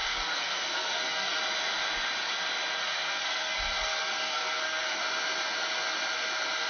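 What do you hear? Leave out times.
Hot air gun blowing steadily with an even hiss and a faint steady whine, shrinking heat-shrink tubing over soldered wire joints.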